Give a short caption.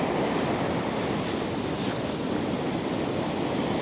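Ocean surf breaking on a sandy beach: a steady, unbroken rush of waves.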